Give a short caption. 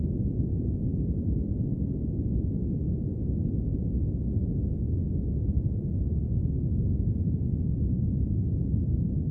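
Steady 'padded' white noise, muffled so that the hiss is cut off above the low range and sounds like a deep, even rush.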